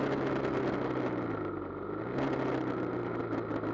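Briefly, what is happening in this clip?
Motorcycle engine running at steady cruising revs under a rush of wind.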